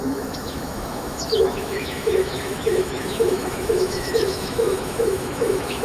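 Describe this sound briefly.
Greater coucal (crow pheasant) calling.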